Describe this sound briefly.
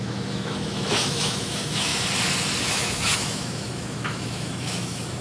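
Steady kitchen background hum and hiss, with a few light clicks and taps of plating at the stove.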